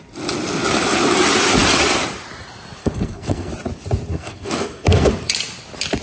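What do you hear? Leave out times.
Plastic locking clips being pulled out of a large cardboard box: several sharp snaps and knocks.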